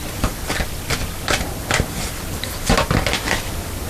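A deck of tarot cards being shuffled and handled by hand: faint, irregular soft flicks and taps of card stock, the clearest a little before the end as a card is drawn.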